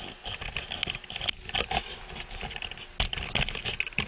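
Camera and tripod handling noise: scattered sharp clicks and knocks with some rustling as the tripod is adjusted and the camera is repositioned, the sharpest knock about three seconds in.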